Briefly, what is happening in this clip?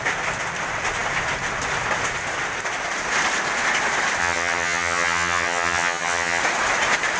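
Heavy hailstorm.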